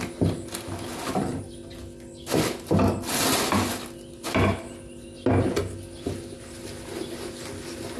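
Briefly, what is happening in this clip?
Scattered knocks and clicks of objects being handled and set down.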